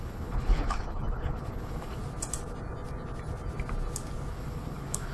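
A few faint computer mouse clicks, spread out, over a low steady background hum.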